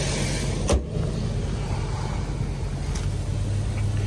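An Infiniti G37x's hood is shut with a single sharp slam about a second in, over the steady low hum of the car's 3.7-litre V6 idling.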